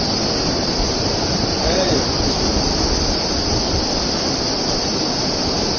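Steady wind rumbling on the microphone, with a constant high-pitched drone of insects over it.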